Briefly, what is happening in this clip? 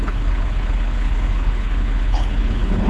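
A van's engine idling with a steady low rumble, over a few light knocks and clicks.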